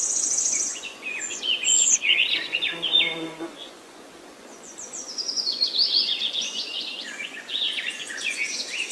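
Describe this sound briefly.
Birdsong: birds chirping and trilling in repeated bursts.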